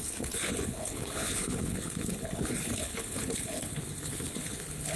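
Pork shashlik sizzling on skewers over hot charcoal, a faint steady hiss with scattered small pops and crackles.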